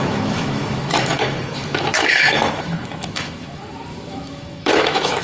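Metal hand tools and engine parts clinking and knocking as they are handled: a handful of separate clinks, the loudest about two seconds in with a short ring, and another sharp knock near the end.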